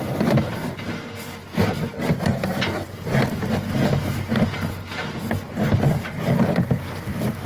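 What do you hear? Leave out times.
Pipe-inspection camera push cable being fed off its reel into the pipe: irregular clicks, knocks and rattles over a low steady hum.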